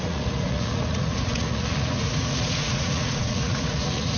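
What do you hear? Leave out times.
Eggs frying on an oiled flat-top steel griddle: a steady sizzle.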